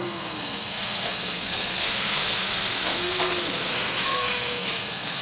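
Liquid poured onto a hot teppanyaki griddle hissing and sizzling loudly as it flares up into flame, the hiss swelling about one and a half seconds in.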